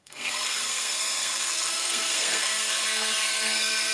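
A rotary tool with a small steel saw-blade disc on a flexible-shaft handpiece is switched on less than half a second in and comes straight up to speed, then runs on with a steady whine.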